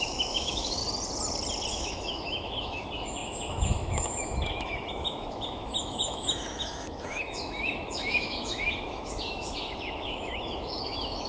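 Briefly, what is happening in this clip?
Grasshopper warbler reeling.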